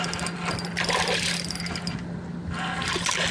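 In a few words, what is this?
fish splashing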